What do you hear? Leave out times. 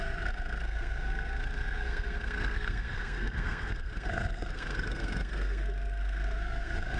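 Go-kart engine running hard at racing speed, its pitch rising and falling as the kart goes through the corners, over a heavy low rumble.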